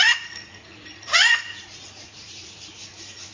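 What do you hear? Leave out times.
Hahn's macaw (red-shouldered mini macaw) calling.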